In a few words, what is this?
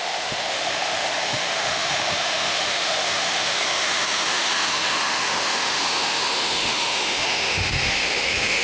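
water leak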